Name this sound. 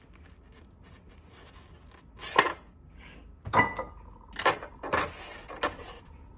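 cutlery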